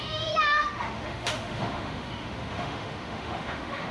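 A child's high voice calling out briefly near the start, then one sharp click about one and a half seconds in, over a steady low background hum.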